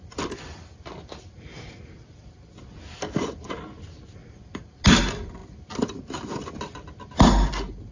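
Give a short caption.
A steel claw hammer knocks the zipper joints of 3D-printed plastic interlocking tiles together on a wooden board.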